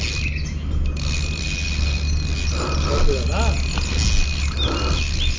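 Fishing reel ratcheting faintly as a big trout pulls against the line, over a steady background hiss.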